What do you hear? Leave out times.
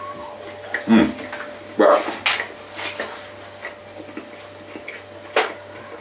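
Eating sounds: a fork clinking against a ceramic bowl and mouth noises while chewing, a handful of short sounds in a quiet room.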